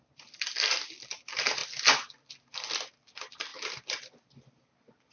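A foil trading-card pack wrapper crinkling and tearing as it is ripped open, in several irregular bursts over about four seconds.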